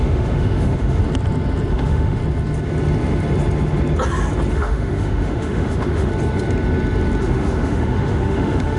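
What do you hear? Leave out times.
Cabin noise of a Boeing 737-800 taxiing, its CFM56 engines at idle.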